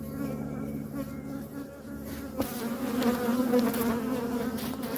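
Honeybees buzzing around the hive, a wavering hum from bees flying close past. There is one sharp click about two and a half seconds in.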